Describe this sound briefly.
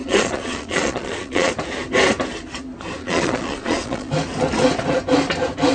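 Hand hacksaw cutting through a sheet of 6 mm hard plastic, with steady back-and-forth strokes.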